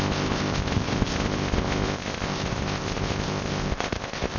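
Rally car engine running hard under load on a gravel stage, heard from inside the stripped cabin, with gravel and tyre noise and wind on the microphone. The engine briefly drops off a couple of times in the second half.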